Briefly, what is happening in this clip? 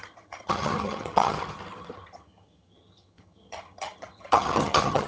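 Hot Wheels radio-controlled monster truck driving on a tile floor.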